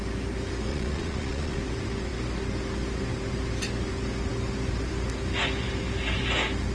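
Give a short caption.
Interior of an electric high-speed-line rail car running.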